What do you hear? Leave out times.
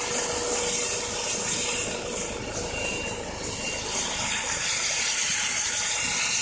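Airbus EC-135P2+ helicopter running on its helipad: a steady turbine hiss and whine with rotor noise.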